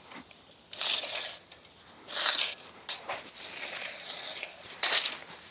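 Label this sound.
hammer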